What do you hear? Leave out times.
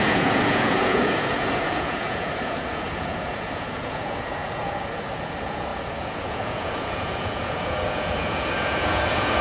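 Container freight train hauled by an EF210 electric locomotive running through a station: a steady loud rumble of the wagons' wheels on the rails, with faint squealing tones from the wheels.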